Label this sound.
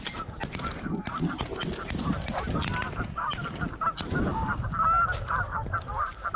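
goose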